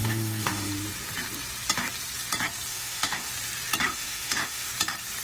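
Steak and butter sizzling steadily in a hot cast iron skillet during the final sear of a reverse sear, while the steak is basted with the butter, with a spoon clinking against the pan about every half second.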